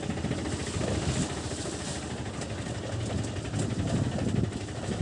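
Motorcycle engine running at low speed, a steady, choppy low-pitched sound, while riding over a rough, muddy, potholed road.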